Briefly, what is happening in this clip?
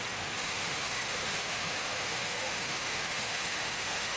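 Horizontal band sawmill running and cutting lengthwise through a large timber.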